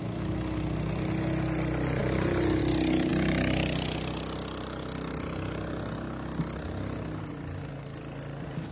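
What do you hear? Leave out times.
Small engine of a wooden river longboat running steadily under way.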